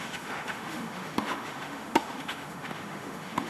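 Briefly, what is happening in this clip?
Tennis balls struck with rackets and bouncing on a clay court during a rally.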